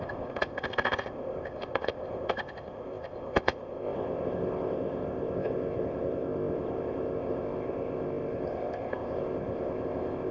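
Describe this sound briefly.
Hand hammer striking hot steel on an anvil in several runs of quick blows, over a steady roaring noise.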